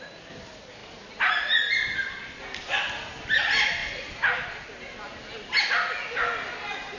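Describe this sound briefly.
A white shepherd dog barking repeatedly, about a dozen sharp barks in quick runs, the excited barking of a young dog during an agility run.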